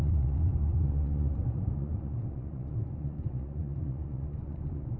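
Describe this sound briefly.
A car driving along the highway, heard from inside: a steady low rumble of road and engine noise that swells and eases a little.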